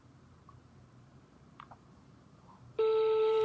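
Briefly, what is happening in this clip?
Telephone ringback tone from a smartphone's speaker as an outgoing call rings.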